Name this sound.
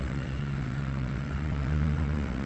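helicopter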